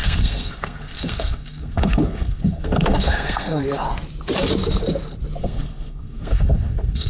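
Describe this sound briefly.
A small bass being reeled in and swung aboard a bass boat.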